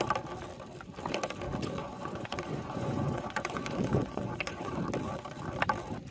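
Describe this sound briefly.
Plastic balls rolling down a long corrugated plastic hose: a continuous rattling rumble with scattered clicks that swells and fades.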